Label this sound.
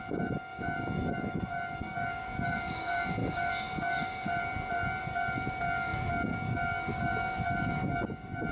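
train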